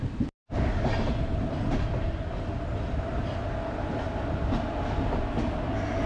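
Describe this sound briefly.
Moving passenger train, its wheels clattering over rail joints and points.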